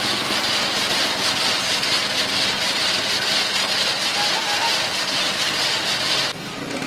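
Steady hissing noise from a charcoal skewer grill, cutting off abruptly near the end and giving way to quieter background noise.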